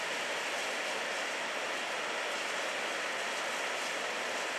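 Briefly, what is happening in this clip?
Twin Rolls-Royce Bristol Viper jet engines of a 1940 Ford jet fire truck running at high power, a loud steady rush.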